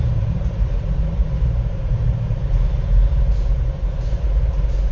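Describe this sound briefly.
Steady low background rumble with a faint steady hum above it.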